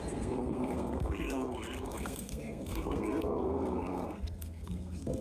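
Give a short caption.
Kitten eating raw fish and giving low cries.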